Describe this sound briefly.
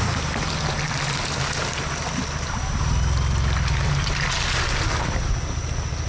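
2021 Ford Bronco rolling slowly through a muddy puddle past the camera: low engine rumble with tyres splashing and sloshing in mud and water.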